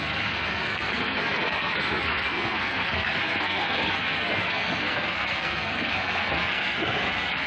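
Fountain water from a pool play structure pouring steadily onto the pool surface, a rain-like hiss, with a few brief splashes from children swimming.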